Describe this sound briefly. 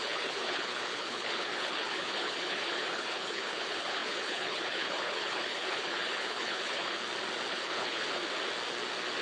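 CB radio receiver static on an empty channel: a steady hiss from the speaker with the squelch open and no station transmitting, the signal meter resting at zero.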